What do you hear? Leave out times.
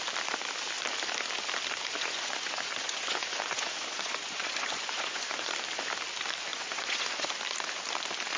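Steady rain falling on trees and ground, a dense, even hiss full of small drop ticks.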